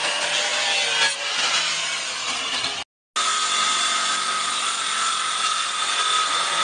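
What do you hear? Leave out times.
Electric angle grinder with an abrasive disc grinding a steel sword blade, a dense scraping hiss.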